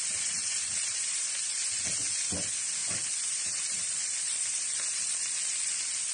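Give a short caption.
Shredded cabbage, carrots and onion sizzling in hot oil in a frying pan: a steady, loud frying hiss.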